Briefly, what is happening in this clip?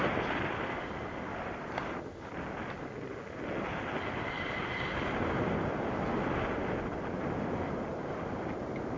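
Wind rushing over the camera microphone during a tandem paraglider flight, a steady noise that swells and dips, with a couple of brief knocks.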